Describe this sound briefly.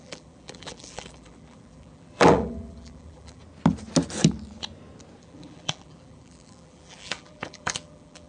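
Unboxing handling sounds: the phone's cardboard box and its wrapping being scratched, torn and opened, with scattered light clicks and taps.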